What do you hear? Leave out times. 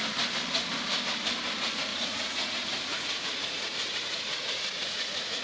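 1949 SLM-built 0-8-2T steam tank locomotive chugging uphill as it pushes passenger carriages, with hissing steam exhaust and wheels clicking over the rail joints.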